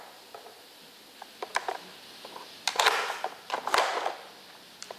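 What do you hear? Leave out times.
A dog working a plastic treat-puzzle board with its nose and paws: scattered clicks and knocks as the plastic drawers slide and the cone pieces are moved.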